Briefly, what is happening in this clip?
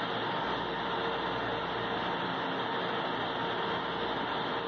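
Metro train running through an underground station: a loud, steady rumble of wheels on rails, with a steady hum underneath.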